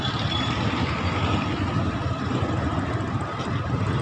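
Vehicle engine running with a steady low rumble in slow street traffic, with a faint steady whine above it.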